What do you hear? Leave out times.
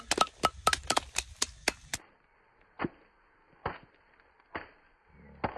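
Sun-dried riang (Parkia timoriana) pods being beaten with a wooden club against a wooden board, the brittle husks cracking open to free the seeds.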